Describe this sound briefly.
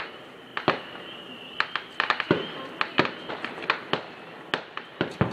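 Firecrackers popping: many sharp cracks at irregular intervals, some coming in quick strings of several.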